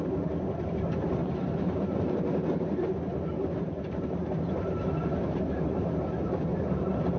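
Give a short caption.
Small park train's open passenger car running along the track: a steady, loud rumble and rattle of the wheels and car.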